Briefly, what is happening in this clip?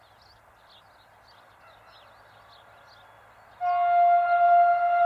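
Birds chirping over the faint, slowly growing sound of an approaching train.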